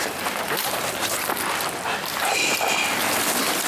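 Footsteps and scuffling over dry leaf litter and dirt as a dog and its handler move about, with a padded bite suit dragged along the ground: a string of irregular scrapes, rustles and crackles.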